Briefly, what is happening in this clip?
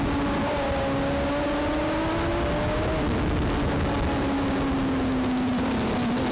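Sport motorcycle engine heard from onboard at track pace. Its pitch climbs and falls over and over as the rider accelerates out of corners and rolls off into them, over constant wind rush on the microphone.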